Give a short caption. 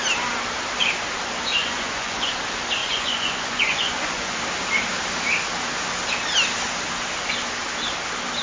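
Ducklings peeping: short high chirps, scattered and at times in little clusters, over a steady background hiss and a faint low hum.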